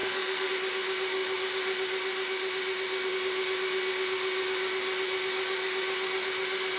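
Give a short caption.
Vacuum motor of a carpet and upholstery extraction machine running with a steady whine, as its hand tool sucks water out of sofa fabric. The pitch dips briefly a few times.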